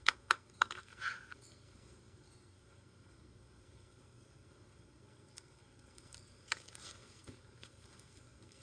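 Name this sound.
spray bottle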